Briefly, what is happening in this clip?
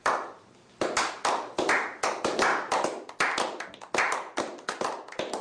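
A slow clap from a small group of people.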